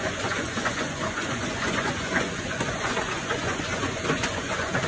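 Steady rain falling: an even hiss with scattered small ticks of drops.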